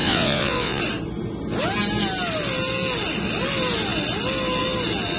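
Pneumatic cut-off wheel cutting through the rusted sheet-metal floor pan of a Jeep Cherokee XJ. It makes a hissing whine that sags in pitch as the disc bites into the metal and climbs back as it frees, over and over, easing off briefly about a second in.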